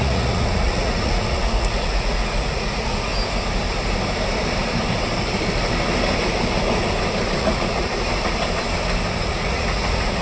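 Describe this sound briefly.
Freight train wagons rolling past: a steady, continuous rumble and rattle of wheels on the rails.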